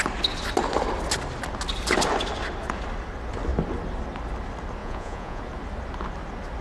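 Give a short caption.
Tennis balls struck by rackets and bouncing on a hard court, in three short runs of sharp pops, over a steady low hum.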